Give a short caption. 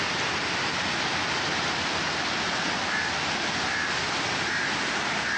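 Steady rush of muddy floodwater pouring through the arches of a barrage. A bird calls in short, repeated calls over it, in two runs of several calls each.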